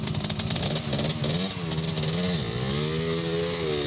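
Suzuki RM250 two-stroke motocross bike's engine revving as the bike passes close by. Its pitch rises and falls several times with the throttle, then holds near the end.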